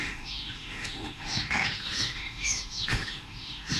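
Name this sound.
bird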